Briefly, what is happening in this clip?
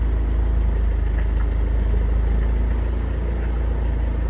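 A vehicle engine runs steadily with a low rumble.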